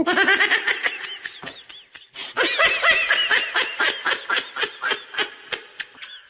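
A person laughing in quick, high-pitched rhythmic bursts, in two bouts: a short one at the start and a longer, louder one from under a second later that tails off toward the end.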